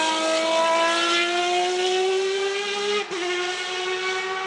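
Ferrari 333 SP's 4.0-litre V12 racing engine accelerating hard, its note climbing steadily in pitch. About three seconds in there is a brief dip in pitch and loudness, a gear change, before the engine pulls on.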